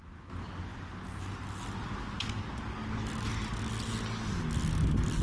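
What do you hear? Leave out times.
Mountain bike being ridden on pavement.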